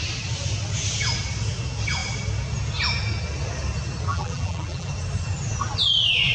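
A series of short, high animal calls, each falling in pitch, about one a second. A louder, longer falling call comes about five and a half seconds in. A steady low rumble runs underneath.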